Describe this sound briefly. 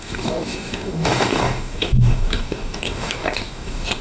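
Close-miked biting and chewing of a nut-topped chocolate brownie: a stream of small mouth clicks and crunches.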